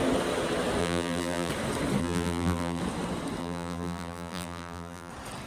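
Inline skate wheels rolling over asphalt: a steady gritty hiss and rumble that gradually grows quieter.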